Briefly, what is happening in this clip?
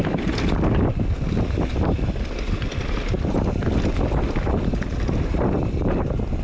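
Wind rushing over the microphone of a camera riding on a mountain bike going downhill, with tyres on a dirt trail and frequent rattling knocks as the bike runs over bumps.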